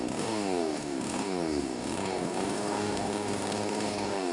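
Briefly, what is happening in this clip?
Neo-Tec F380 two-stroke chainsaw running on its first start and heat cycle.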